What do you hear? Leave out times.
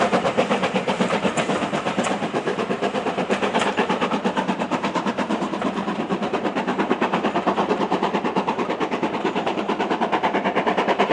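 LMS Stanier 8F 2-8-0 steam locomotive No. 48624 working a passenger train past.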